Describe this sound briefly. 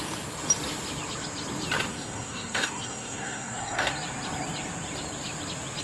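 Short, high chirps of pin-tailed parrotfinches, about half a dozen scattered calls, over steady outdoor background noise with a constant high-pitched whine.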